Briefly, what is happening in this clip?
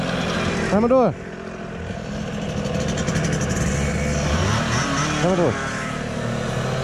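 Small 50cc moped engines running under way, heard from the rider's own machine. The engine pitch climbs and falls again and again as the throttle opens and closes and the gears change, with wind on the microphone.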